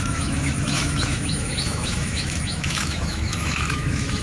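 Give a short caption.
Outdoor ambience: scattered small bird chirps over a steady low rumble.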